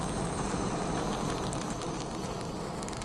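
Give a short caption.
Handheld butane blowtorch hissing steadily as it sears salmon nigiri.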